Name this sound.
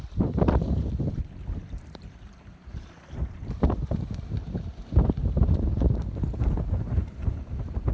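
wind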